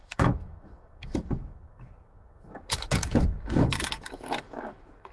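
Firearms being handled and set down on a hard surface: a single thunk about half a second in, then a cluster of clunks and metallic clicks and rattles about three seconds in.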